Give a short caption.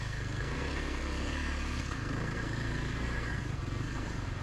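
Kawasaki KLX230's air-cooled single-cylinder four-stroke engine running at a steady level at trail speed, heard from the rider's own bike.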